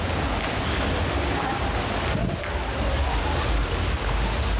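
Water wall: a sheet of water running steadily down a large glass pane, giving a continuous rushing splash, with a hand pushed into the falling water.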